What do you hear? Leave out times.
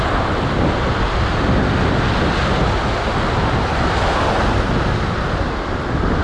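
Sea waves washing onto the beach.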